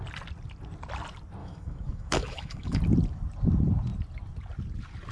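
Splashing and sloshing in shallow muddy water as a catfish thrashes. A steady low rumble runs underneath, with a sharp click about two seconds in and two heavy low thuds about a second apart soon after.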